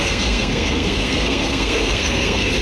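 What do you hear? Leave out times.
Passenger train rolling along the track, heard from an open-air car: a steady, unbroken rumble with faint scattered ticks from the wheels.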